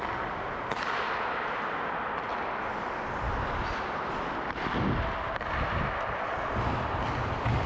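Ice hockey play: a steady hiss and scrape of skates on the ice, with sharp cracks of play about a second in and again near five seconds. A low rumble joins from about three and a half seconds in.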